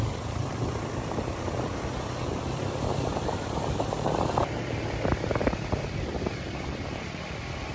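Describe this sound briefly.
Motorcycle engine running steadily under way, with a constant rush of wind and road noise.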